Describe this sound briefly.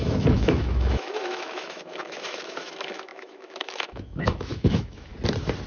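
Tissue paper crinkling and rustling as it is pushed into a leather handbag to restore its shape, with small clicks and soft knocks from handling the bag.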